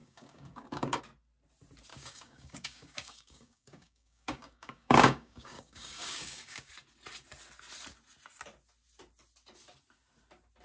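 Paper and card offcuts being handled and gathered off a cutting mat: irregular rustling and sliding, with one sharp knock about five seconds in.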